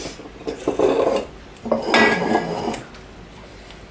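Handling sounds at a kitchen counter: pomegranate seeds and fruit pieces are picked up and dropped into glass jars, with rustling and light clinks and knocks against the glass. It comes in two bouts, the second beginning about two seconds in with a sharper knock, and then grows quieter toward the end.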